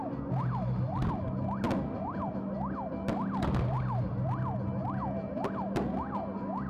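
Emergency-vehicle siren in a fast rise-and-fall cycle, about one and a half sweeps a second, with several sharp bangs of firework shells bursting over it.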